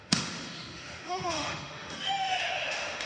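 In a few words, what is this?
volleyball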